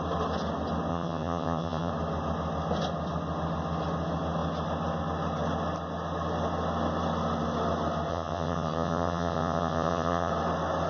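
Kubota B7800 compact tractor's three-cylinder diesel engine running steadily under load while its 72-inch belly-mounted mower deck cuts tall rough grass. It grows a little louder near the end as the tractor comes closer.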